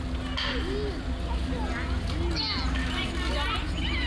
Borbeck - Mitte, Essen, Deutschland - essen, schloß borbeck, playground
Auf einem Spielplatz im Schloßpark Borbeck. Die Klänge von Stimmen spielender Kinder, Mütter unterhalten sich. Ein tiefsonoriges Flugzeug kreuzt den Himmel.
At a playground in the park of Schloß Borbeck.The sound of the voices of playing childrens and talking mothers. A plane is crossing the sky
Projekt - Stadtklang//: Hörorte - topographic field recordings and social ambiences